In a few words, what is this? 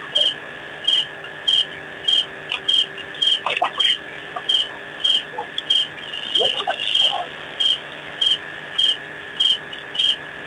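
cricket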